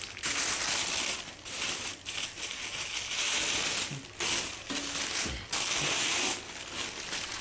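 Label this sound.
plastic wrapping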